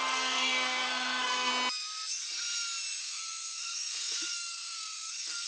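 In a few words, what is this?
electric planer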